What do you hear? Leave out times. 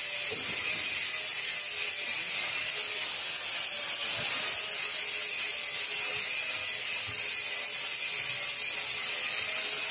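Angle grinding on stainless steel sheet: a steady, high-pitched grinding noise that goes on throughout, with a few knocks.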